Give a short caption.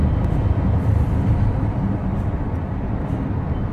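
Car cabin noise at highway speed: a steady low engine hum and tyre rumble heard from inside the moving car.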